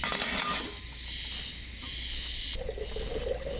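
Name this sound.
water pouring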